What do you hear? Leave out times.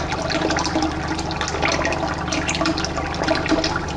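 Small cement tabletop fountain running, pump-fed water pouring in thin streams from spouts into pots and a lower pebble basin: a steady trickling and splashing with many small drips.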